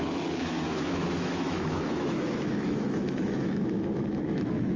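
A pack of road-racing motorcycles at high revs going by together, their engines blending into one loud, dense, steady din.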